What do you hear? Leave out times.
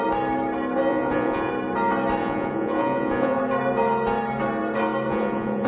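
Four church bells tuned to a Westminster chord, including a 1906 Causard bell in C♯ and an 1822 Bender bell in F♯, ringing in full swing, heard close up inside the belfry.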